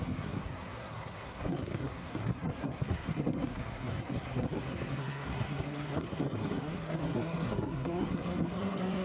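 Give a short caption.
Fire engine's engine and pump drafting water from a portable dump tank through a hard suction hose and feeding a hose line.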